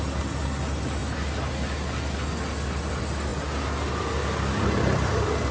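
Band sawmill running, a steady mechanical drone with a low hum.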